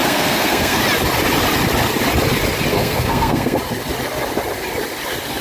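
Sea surf washing up and back over a sandy beach as small waves break close by, with wind buffeting the microphone in gusts.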